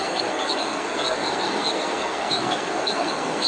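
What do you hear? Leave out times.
Small birds chirping in quick, high, repeated notes over a steady outdoor background hiss.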